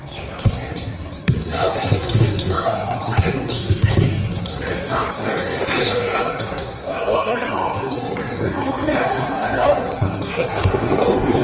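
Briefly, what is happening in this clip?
A basketball being dribbled and bouncing on a sports hall's wooden court, thumping at irregular intervals, with players' voices calling out throughout. The sound echoes in the large hall.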